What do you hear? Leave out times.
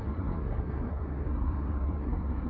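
Steady road noise heard inside a moving car at motorway speed: a deep engine and tyre rumble that holds even throughout.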